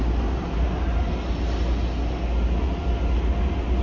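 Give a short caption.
Electric metro train pulling into a station platform and slowing to a stop. It makes a continuous low rumble with a faint steady whine, broken by several short hisses.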